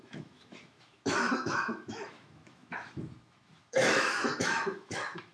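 A person coughing in two bouts of short coughs, the second bout, a little past halfway, the louder.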